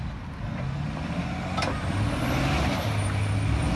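Pickup truck engine running under load as it tows another truck across rough ground, a steady low hum that grows gradually louder. A sharp click is heard about two seconds in.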